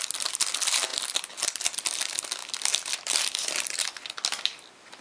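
Thin plastic wrapping being torn and peeled off a small cardboard card box, crinkling and crackling, dying away about a second before the end.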